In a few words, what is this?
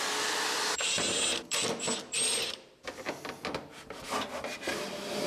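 cart disassembly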